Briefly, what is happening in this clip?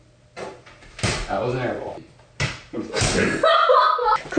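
People's voices exclaiming and laughing in short bursts, with a few sharp impacts in between.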